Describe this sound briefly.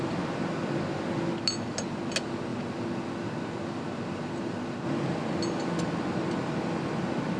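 Steady hum of machinery in a factory hall.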